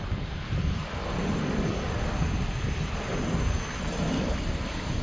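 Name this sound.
aircraft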